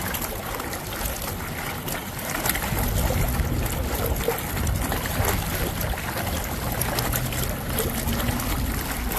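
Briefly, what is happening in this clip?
Small inflatable electric boat cruising slowly: water washing and lapping along the hull.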